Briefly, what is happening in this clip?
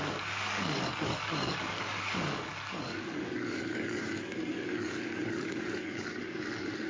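Electric countertop blender running, grinding boiled chicken, chicken broth and a soft-boiled egg into a wet puree.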